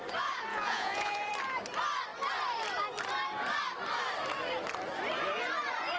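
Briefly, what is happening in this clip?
Football crowd yelling and cheering, many voices shouting at once.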